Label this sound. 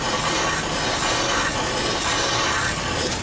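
pencil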